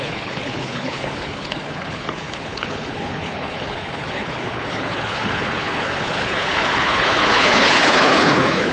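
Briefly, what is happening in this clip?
A car passing by on the street.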